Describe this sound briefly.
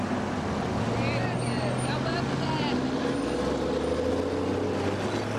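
A line of Chevrolet Corvettes with V8 engines drives past one after another at low speed. The engine notes rise and fall in pitch as each car comes by and moves off, overlapping with no break.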